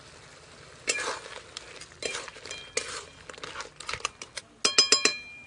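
A flat spatula scraping and stirring thick crab curry in a metal pan, a few short scrapes followed by a run of sharp metallic clinks that ring briefly about four and a half seconds in.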